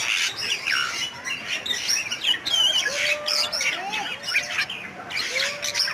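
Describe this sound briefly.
Bali myna (Bali starling) calling in a busy run of harsh squawks, chatters and short whistles, one after another with only brief gaps.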